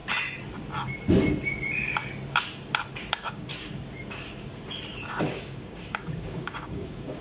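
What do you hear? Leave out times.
Kitchen knife slicing boiled beetroot on a plastic cutting board: irregular light taps of the blade meeting the board.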